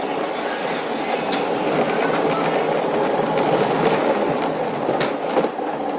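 Luge cart's wheels rolling over the concrete track: a steady rattling rumble that swells slightly midway, with a few sharp clacks, one about one and a half seconds in and a couple near the end.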